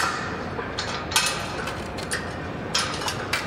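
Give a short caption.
Sheet-metal shrinker-stretcher biting along a curved metal flange.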